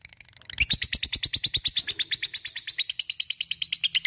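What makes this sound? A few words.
lovebird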